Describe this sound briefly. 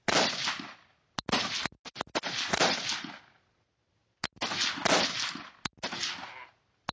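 Rifle gunfire from several shooters on a firing line during a timed rapid-fire string. Sharp reports come in irregular clusters, often overlapping, each ringing out briefly.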